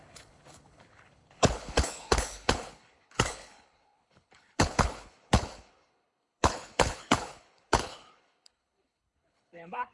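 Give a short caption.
Pistol shots fired in quick strings during a practical-shooting stage: a burst of about five.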